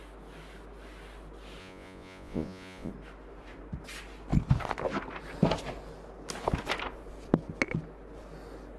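Soft rubbing strokes of a duster wiping a whiteboard, then a run of sharp knocks and clatter, loudest about four and a half and seven and a half seconds in.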